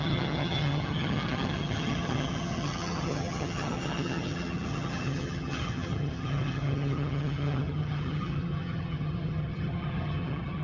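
Loud jet engine noise from a twin-engine airliner passing low overhead. A high engine whine falls in pitch as the plane goes by.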